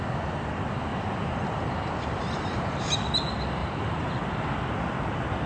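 Steady low outdoor background rumble, with a short high bird chirp about three seconds in.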